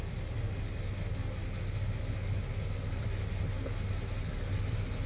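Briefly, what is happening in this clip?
A sailing catamaran's diesel engine running steadily with a low hum.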